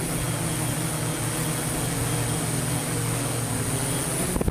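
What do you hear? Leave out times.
Steady hum and whine of a multirotor drone's motors and propellers, picked up by the camera on board.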